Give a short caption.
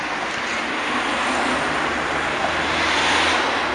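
Street traffic: a car passing on the road.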